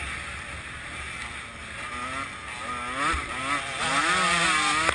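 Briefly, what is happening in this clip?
A 125cc two-stroke motocross bike's engine racing on a dirt track, its revs rising and falling again and again as the rider works the throttle and gears.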